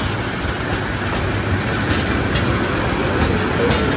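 Mohanagar Express, a Bangladesh Railway intercity passenger train, giving a steady low rumble alongside the platform, with a few sharp clicks.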